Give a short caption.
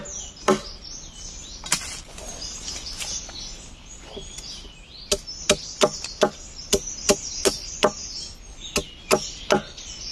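Machete blade chopping and shaving a green wooden stick against a log.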